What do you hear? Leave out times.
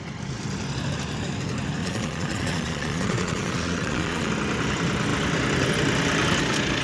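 John Deere 5405 tractor's diesel engine running steadily while it pulls a Rajindra elevator soil loader, the loader's conveyor running as it scoops and lifts soil.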